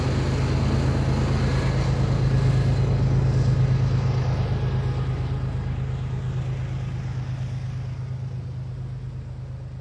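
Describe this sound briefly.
Rear distributed-power GE ES44AC diesel locomotives of a freight train passing under power.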